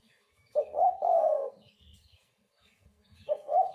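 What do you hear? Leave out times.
Spotted dove cooing.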